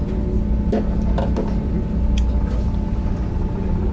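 Steady low hum and rumble of the ferry, with a few light clicks and taps as a sauce bottle and plate are handled at a buffet counter. The sharpest click comes about half a second in.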